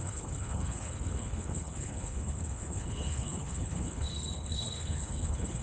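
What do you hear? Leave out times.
Crickets trilling steadily in a high-pitched band, with short distant shouts from players and a few sharp ball kicks.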